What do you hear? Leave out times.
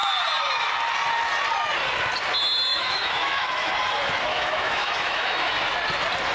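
The din of a busy indoor volleyball tournament hall: many voices and players' calls, with volleyballs being struck and bouncing on the courts.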